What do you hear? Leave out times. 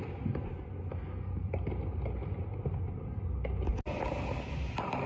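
Aerial fireworks going off across the neighbourhood: a continuous rumble of distant bangs and crackle.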